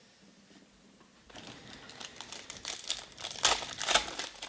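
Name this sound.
card pack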